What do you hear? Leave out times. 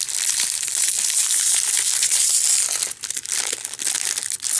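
Foil wrapping on a snack tray being torn open and crinkled by hand.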